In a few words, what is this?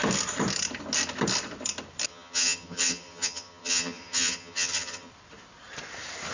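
ratchet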